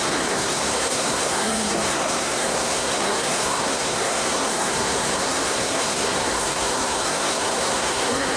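Engine idling steadily: a loud, even drone with a low hum underneath, with no change all the way through.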